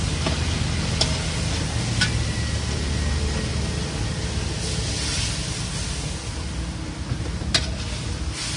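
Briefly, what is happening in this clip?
Metal spatula stirring and scraping pieces of meat in sauce around a wok, with sizzling and frequent sharp clicks of the spatula against the pan, over a steady low rumble.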